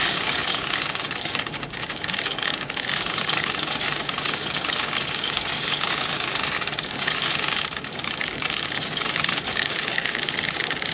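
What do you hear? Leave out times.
Sailboat's inboard engine running steadily under way.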